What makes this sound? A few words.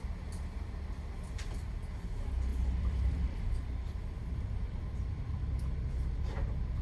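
boat engine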